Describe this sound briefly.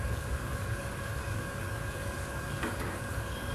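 Marinated chicken pieces frying in sunflower oil in a pan over a low flame: a steady, even sizzle.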